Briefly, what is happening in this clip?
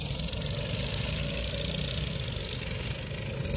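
Small single-cylinder engines of box stock racing minibikes running on a dirt track.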